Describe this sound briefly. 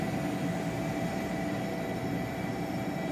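500 series Shinkansen train moving slowly past the platform.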